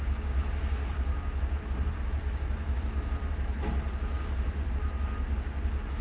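Diesel engine of a large container forklift running under load as it carries and lowers a shipping container: a steady low rumble.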